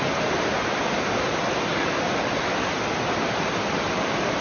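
Underground stream rushing steadily over rocks inside a cave.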